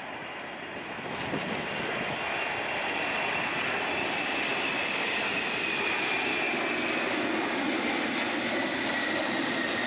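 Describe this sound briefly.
Boeing 747-400 freighter climbing out after takeoff.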